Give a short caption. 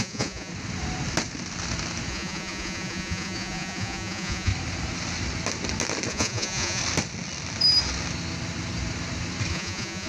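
Aerial fireworks shells bursting in the sky: many sharp bangs at uneven intervals over a steady background din.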